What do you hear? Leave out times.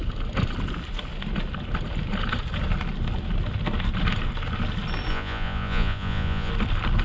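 Mountain bike rolling over a dirt and gravel track, its tyres crunching and crackling over stones and twigs with many small clicks. A constant low rumble comes from the bumps carried through the handlebar-mounted camera.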